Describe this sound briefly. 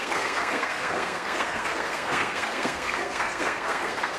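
Audience applause.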